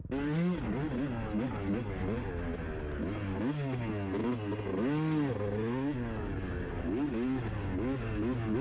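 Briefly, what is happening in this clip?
Honda CR250 two-stroke single-cylinder dirt bike engine being ridden hard, heard on board. The pitch climbs and falls back over and over as the throttle is opened and shut through the gears.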